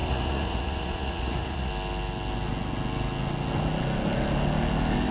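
Bajaj Pulsar NS200's single-cylinder engine running on the move, a steady engine hum. The engine gets louder over the last two seconds as the bike picks up.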